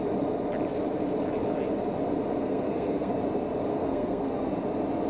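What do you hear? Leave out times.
Steady cabin noise of a TBM 850 single-engine turboprop in flight: its Pratt & Whitney PT6A turbine, propeller and airflow at a low approach power setting of about 20%, heard inside the cockpit. A constant drone that holds its pitch and level throughout.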